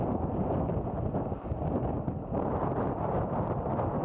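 Strong gusty wind buffeting the microphone, a dense rumbling rush that swells and dips. From about two and a half seconds in it turns somewhat brighter.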